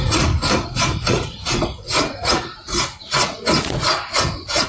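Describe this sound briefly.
Threaded upper headset cone being spun by hand down the threaded steerer of a bicycle fork.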